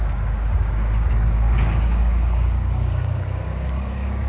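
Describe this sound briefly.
A motor vehicle on the road.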